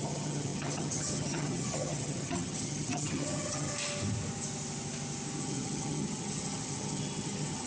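Full-automatic PET bottle blow moulding machine running: a steady hum, with a string of sharp clicks and knocks and short hisses of air between about a half and four seconds in.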